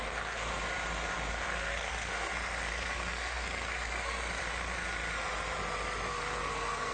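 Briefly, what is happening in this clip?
Pro stock pulling tractor's turbocharged diesel engine running flat out under load through a pull, loud and steady.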